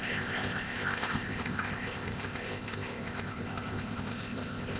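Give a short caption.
Model goods train of Lowmac flat wagons running along the layout's track.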